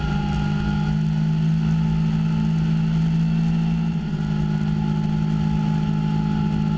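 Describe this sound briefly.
BMW S1000RR's inline-four engine running hard at highway speed.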